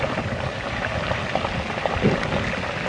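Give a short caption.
Chicken pieces frying in hot oil.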